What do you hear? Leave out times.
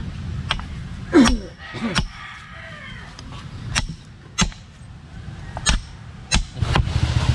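A large machete-like knife chopping through a fish on a wooden cutting board: about nine sharp chops at uneven intervals.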